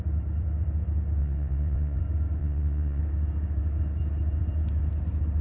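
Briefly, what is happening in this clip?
Diesel locomotives of a Norfolk Southern freight train approaching: a steady low engine rumble that grows louder as the train nears.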